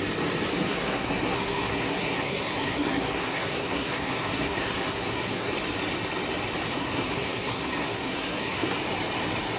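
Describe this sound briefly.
Bell 206 helicopter in cruise flight, heard from inside the cabin: a steady, unbroken din of its turbine engine and rotor.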